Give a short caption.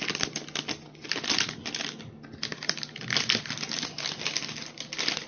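Packaging being unwrapped: plastic and paper crinkling and rustling in irregular bursts, with some tearing.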